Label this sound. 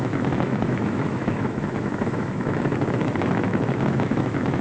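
rocket engine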